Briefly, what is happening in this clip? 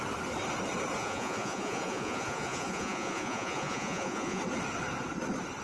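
Locomotive air horn holding a long blast on a two-note chord as a passenger train approaches. It stops abruptly and the loud rumble and wheel clatter of the coaches passing close by takes over.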